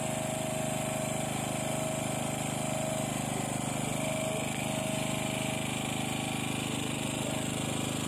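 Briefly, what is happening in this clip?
A small engine running steadily at constant speed, a continuous even hum with no change in pitch.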